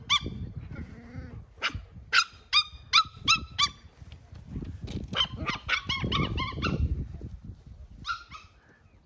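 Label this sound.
dog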